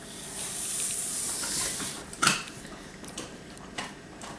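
Metal spoon scraping and clinking in a yogurt container as a spoonful is scooped: a soft scraping hiss for about two seconds, then one sharp clink about two and a half seconds in.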